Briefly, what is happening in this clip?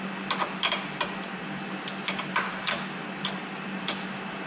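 Irregular sharp metal clicks and clinks of a 10 mm wrench working the bolts of the water pump cover on a Tohatsu outboard's lower unit, over a steady low hum.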